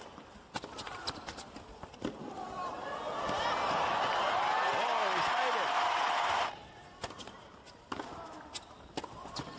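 Tennis ball struck with rackets in a rally, a sharp hit about every half second, then an arena crowd cheering and shouting as the point ends, cut off suddenly a little after halfway. A few more racket hits follow near the end.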